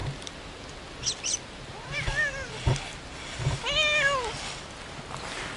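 Siamese cat meowing twice, each call rising then falling, the second longer and louder.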